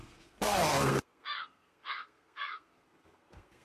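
Opening of a dancehall track: a loud, short burst with a falling low pitch just before a second in, then three short downward-sweeping caw-like calls about half a second apart.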